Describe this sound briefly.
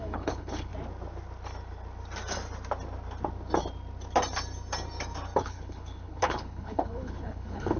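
Metal pegboard hooks clinking against each other and on wooden boards as they are picked up and sorted by hand, in scattered light clinks.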